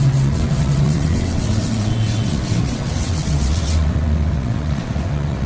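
Quick, repeated rubbing strokes on the rough surface of an unfinished terracotta pot, stopping about three and a half seconds in, with a low steady hum underneath.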